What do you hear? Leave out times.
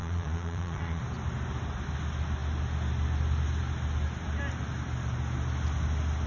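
Steady low rumble under a broad hiss of outdoor background noise, unbroken throughout.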